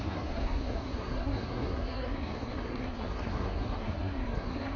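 Wheel loader's diesel engine working in a gravel quarry, heard as a steady low rumble with hiss.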